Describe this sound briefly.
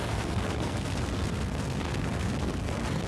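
Loud, steady wind buffeting on the microphone over the low rumble of a vehicle's road and engine noise while driving at speed.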